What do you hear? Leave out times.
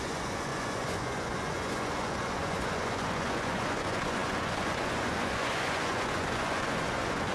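Steady rushing noise with a few faint, steady whining tones, carried on the audio channel of a 5.8 GHz FPV video link.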